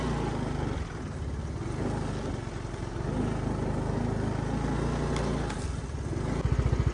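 Motorbike engine running as the bike moves along a dirt trail, a steady low drone that turns into an even, rapid throb about a second before the end.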